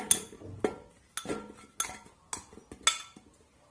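A knife scraping and tapping against a ceramic bowl as soft pitted dates are pushed out and drop into a stainless steel blender jug: a run of sharp clinks and knocks about twice a second, stopping a little after three seconds in.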